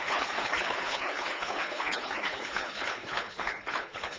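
Audience applauding, a dense wash of clapping that thins into scattered claps near the end and dies away.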